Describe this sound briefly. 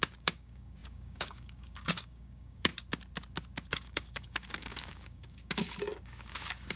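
Irregular sharp clicks and taps of small hard plastic fidget toys being handled and set down on a table.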